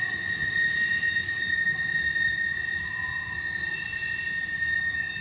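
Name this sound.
freight train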